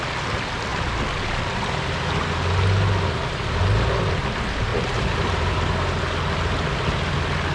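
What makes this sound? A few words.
4WD vehicle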